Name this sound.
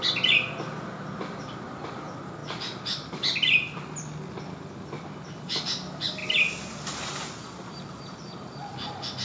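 bulbul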